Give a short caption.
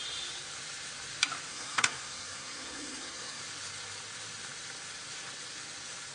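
Soaked chana dal heating in water in a kadai on a gas stove, with a steady sizzling hiss. A few sharp knocks break in.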